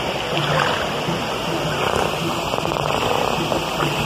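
Shallow creek water running and stirring around bare feet wading through it. About three seconds in comes a brief, rapid rattle lasting under half a second.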